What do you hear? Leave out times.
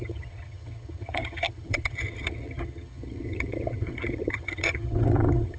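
Muffled underwater sound heard through a waterproof camera housing.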